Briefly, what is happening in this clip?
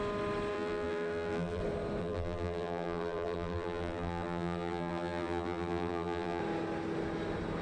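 CLAAS Jaguar 980 forage harvester's 850 hp V12 engine running under load while chopping corn.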